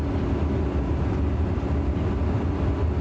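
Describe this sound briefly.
Cabin noise of a DHC-8 Q400 taxiing: its Pratt & Whitney PW150A turboprop engines and propellers running steadily at low power, heard as a constant hum with several held tones.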